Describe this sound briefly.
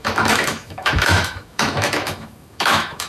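Irregular plastic clicks and knocks from an upright vacuum cleaner being handled while its motor is not running.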